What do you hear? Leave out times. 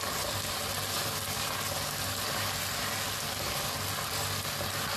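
Lentils, diced potatoes and tomato paste sizzling as they fry in an aluminium pot while a spoon stirs them.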